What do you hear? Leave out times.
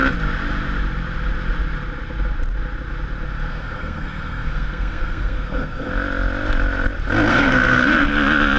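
Motocross bike's engine revving up and falling back again and again as it is ridden hard round a dirt track. Wind buffets the microphone throughout, and sharp clattering knocks come as the bike hits bumps.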